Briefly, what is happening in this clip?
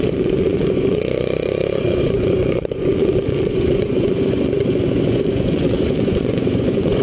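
Mini bikes' small single-cylinder Briggs & Stratton flathead engines running at speed.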